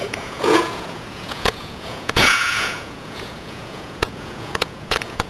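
Sharp clicks and knocks from a white Japanese spitz puppy playing on a hard tiled floor: scattered single knocks, the loudest about two and a half seconds in with a brief scuffle after it, then a quicker run of clicks near the end.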